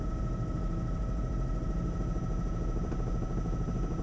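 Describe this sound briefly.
Helicopter in flight: loud, steady rapid chop of the rotor with a constant high whine running through it.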